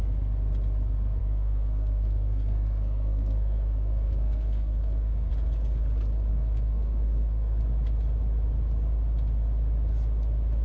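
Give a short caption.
MAN TGX 470 truck's straight-six diesel engine running at a steady cruise with tyre and road noise, heard from inside the cab as a steady low drone.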